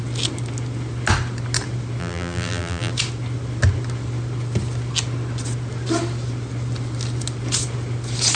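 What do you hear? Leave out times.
Clear acrylic stamp block being tapped on an ink pad and pressed onto paper on a cutting mat: scattered light clicks and taps.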